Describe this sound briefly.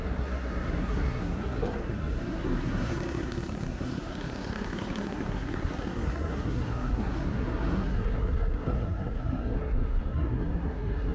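Steady low rumble of engines and traffic: city street ambience.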